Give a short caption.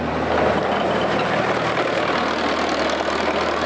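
Tracked sidewalk snow-plow tractor passing close by. A steady engine hum sits under a loud, noisy rush from the machine.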